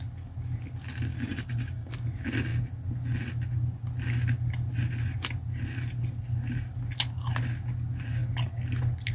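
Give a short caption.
A person chewing a mouthful of Ruffles ridged potato chips with the mouth closed, with many small irregular crunches throughout.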